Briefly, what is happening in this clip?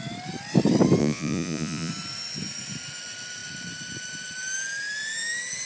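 Align T-Rex 550E electric RC helicopter spooling up on the ground: the whine of its brushless motor and drive gears rises steadily, levels off.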